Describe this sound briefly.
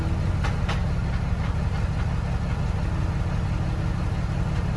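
Tractor engine running steadily while pulling a hay baler, its pitch wavering slightly with the load.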